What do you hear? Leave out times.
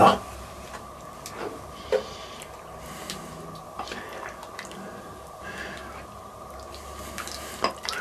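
A ladle dipping into a cast-iron Dutch oven of stew and serving it into bowls: scattered soft knocks and clinks of the ladle against the pot and the bowl.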